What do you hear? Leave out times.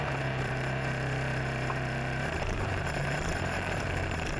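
Motor scooter engine running under way, its low hum stepping up and down in pitch as it speeds up and slows in traffic, over a steady rushing hiss.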